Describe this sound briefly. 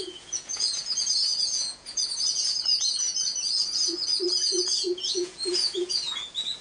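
Garden birds chirping busily and high-pitched throughout.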